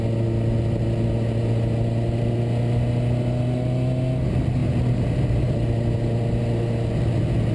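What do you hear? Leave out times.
Suzuki GSX-R 750 inline-four engine running under way at moderate revs. The pitch climbs slowly.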